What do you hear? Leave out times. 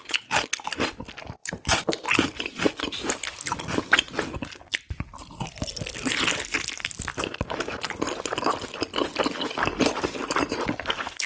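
Close-miked eating: a person chewing and biting food, with many small, irregular crunching clicks.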